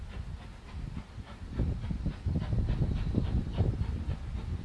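Steam locomotive working a train, its exhaust beats coming in a quick, even rhythm over a low rumble, growing louder about one and a half seconds in.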